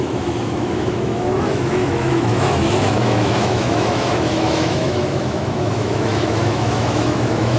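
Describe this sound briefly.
A pack of dirt-track sport modified race cars running at speed around the oval, their V8 engines making a loud, continuous drone that swells and eases slightly as the cars come past.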